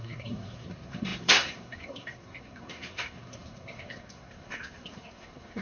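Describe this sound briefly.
Two Maltese puppies play-fighting: scattered small clicks and taps from their paws and mouths.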